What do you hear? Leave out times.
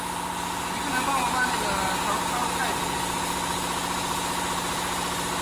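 Pneumatic sport-gel pouch filling and sealing machine running with a steady pitched hum.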